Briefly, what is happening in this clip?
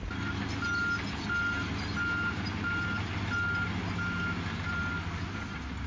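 Diesel engines of heavy construction machines running under load.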